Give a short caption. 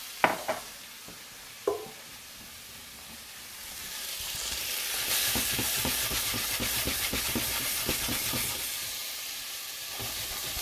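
Flour-dredged shrimp sizzling in a hot skillet.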